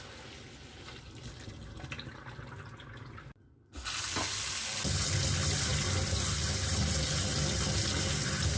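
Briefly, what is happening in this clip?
Kitchen tap running hard onto cooked naengmyeon noodles in a stainless steel mesh strainer in a steel sink, the noodles being rinsed by hand in cold water.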